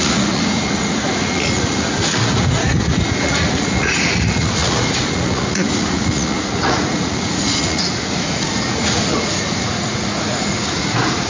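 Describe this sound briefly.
Background voices talking over a steady hum.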